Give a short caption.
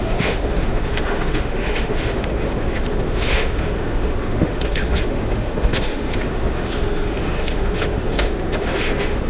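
Close-miked eating of pork tail: wet, sticky biting and chewing, with many short sharp smacks and clicks over a constant low hum.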